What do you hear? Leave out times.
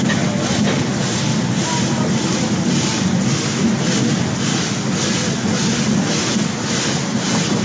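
Narrow-gauge train carriage running along the track.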